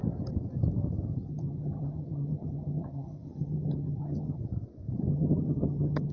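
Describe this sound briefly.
Wind buffeting a phone's microphone: a low rumbling rush that swells and drops in gusts, with a few faint clicks.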